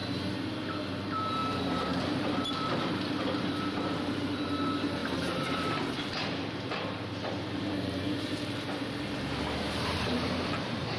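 A heavy vehicle's engine running steadily, with a reversing-alarm beep sounding four times, about every second and a half, in the first half.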